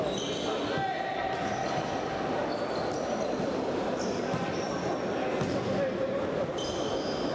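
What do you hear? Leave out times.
Futsal play in a reverberant sports hall: players shouting and calling over one another, shoes squeaking briefly on the court floor several times, and the ball being kicked.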